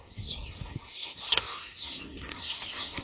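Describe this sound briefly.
Small birds chirping rapidly and continually, with now and then a sharp crunching click as a husky bites and chews a dried beef chew strip.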